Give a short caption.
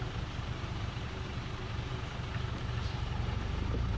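Dongfeng truck's diesel engine running under a heavy log load as it crawls through a rocky stream.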